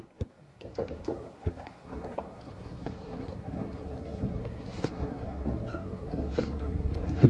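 A few sharp knocks and clatter as a glass door is pushed open and a rolling suitcase is pulled through, then a steady rumble of the suitcase's wheels on pavement with wind on the microphone, cutting off suddenly near the end.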